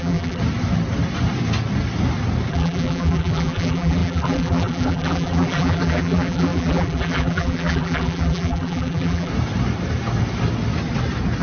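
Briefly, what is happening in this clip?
Mobile jaw crusher running steadily, its flywheels turning, with a heavy low rumble and scattered cracking and grinding as a large rock is chewed down between the jaws.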